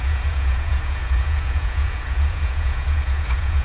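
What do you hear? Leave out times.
Steady low rumble of a Scania truck driving slowly, mixed with wind buffeting the camera on its cab roof.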